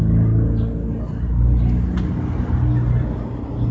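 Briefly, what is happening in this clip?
A motor vehicle engine running.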